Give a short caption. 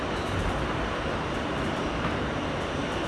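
Inside an R160B subway car running between stations in a tunnel: the steady rumble and rattle of the car travelling along the track.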